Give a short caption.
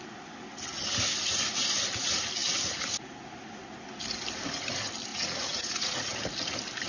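Glutinous rice being washed in a plastic basin in a stainless steel sink.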